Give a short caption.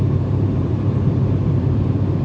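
Turboprop airliner's engine and propeller in cruise, heard inside the cabin: a steady, loud low drone with a constant hum.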